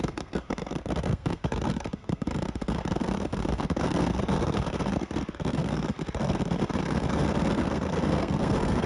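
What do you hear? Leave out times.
Massed fireworks barrage fired from the ground.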